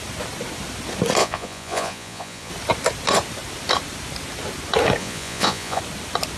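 Small, irregular clicks and taps of a disassembled Sony SDR-SR200 camcorder's plastic and metal parts being handled with the fingers. About a dozen separate clicks, some in quick pairs, the sharpest a little over a second in and again past three seconds.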